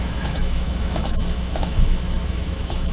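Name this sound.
computer mouse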